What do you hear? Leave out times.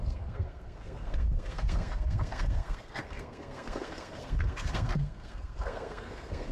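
Gusty wind buffeting the microphone aboard a small fishing boat on a choppy sea, with water washing against the hull and a few sharp knocks scattered through.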